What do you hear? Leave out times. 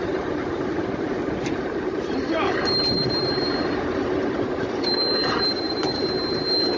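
A vehicle engine running steadily while a cow is hoisted out of a hole by rope.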